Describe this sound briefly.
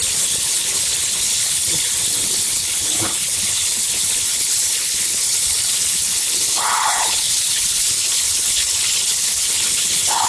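Lamb chops sizzling on a hot ridged grill pan, a steady high hiss. A few faint, short, falling chirps sound now and then over it.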